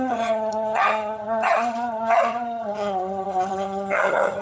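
Young dog barking: a few sharp barks about a second apart, then a quicker run of barks near the end, over a steady droning background tone.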